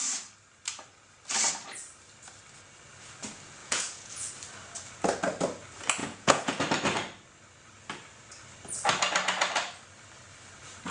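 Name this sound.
grain mill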